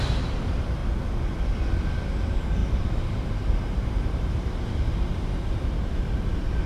Poznan, Park Solacki - wood works
man working a power saw, cutting a fallen tree into logs. (roland r-07)
wielkopolskie, Polska, 22 August, 08:18